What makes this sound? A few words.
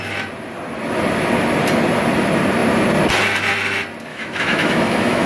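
spot welder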